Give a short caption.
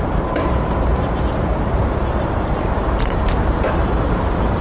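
Steady low noise of wind and motion on a moving action camera's microphone.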